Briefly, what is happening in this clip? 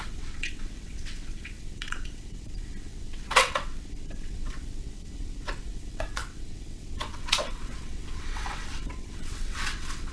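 Irregular sharp clicks and taps, a dozen or so, as a Trojan light pen is pressed and worked against a CRT monitor screen to pick colours and fill areas of a drawing, over a low steady hum.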